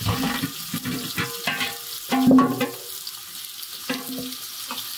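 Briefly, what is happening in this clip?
Steady hiss of cooking on a gas stove, from a pot heating on the burner.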